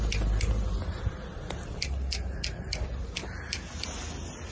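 A small bird's short, sharp, high chip calls, repeated at irregular spacing about two to three times a second, over a low rumble.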